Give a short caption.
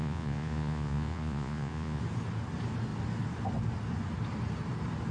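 Steady low rumble of tyres and engine heard inside a car cruising on a highway, with a faint steady whine above it.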